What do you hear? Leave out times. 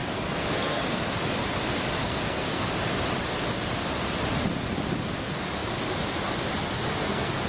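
Wide waterfall in full flood, heavy brown river water crashing over a rock ledge into a churning pool: a loud, steady rush of falling water.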